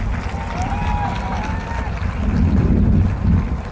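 Low wind rumble on an outdoor microphone during a pause in a speech, with faint distant voices in the background.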